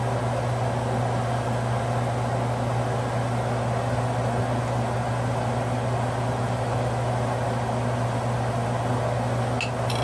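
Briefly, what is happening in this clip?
A steady fan-like machine hum.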